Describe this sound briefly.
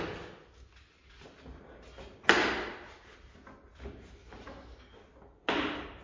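Sharp knocks and clatters of motorcycle fairing parts being handled and fitted, about eight separate hits with short decays.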